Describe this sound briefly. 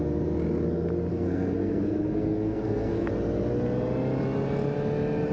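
Sportbike engines running steadily as a group of motorcycles cruises, heard from the rider's own bike.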